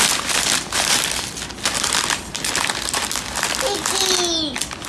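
Crinkly plastic packaging being handled and rustled in quick, irregular crackles. A brief gliding voice sound comes in near the end.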